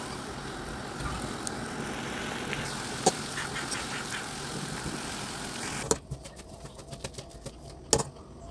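A pot of water at a rolling boil with noodles in it, bubbling with a steady hiss, with a few sharp clicks about three and three and a half seconds in, as the noodles are stirred. About five and a half seconds in it cuts to a much quieter stretch of small ticks and clicks, with one sharper knock near the end.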